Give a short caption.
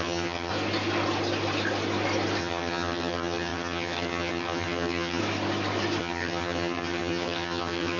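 Aquarium air bubbling and water splashing from airstones and sponge filters, over a steady low electrical hum of aquarium equipment.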